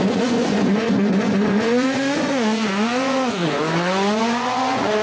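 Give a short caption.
A racing car's engine at high revs.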